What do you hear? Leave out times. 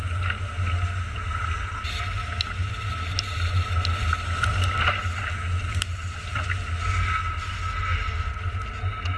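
Wind buffeting a board-mounted camera's microphone and water rushing past a kite foilboard riding at speed, with a steady high whine running through it and a few short clicks and splashes.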